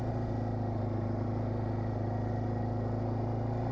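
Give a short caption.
ATV engine running steadily while riding, its note dipping and rising slightly a few times.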